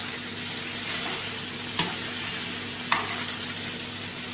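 Linguine being tossed and stirred with metal tongs in a frying pan, over a steady low sizzle. The tongs click against the pan twice, about two and three seconds in.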